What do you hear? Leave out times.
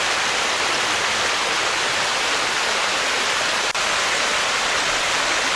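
Small mountain waterfall spilling in thin streams down a steep rock face: a steady, even rush of falling water.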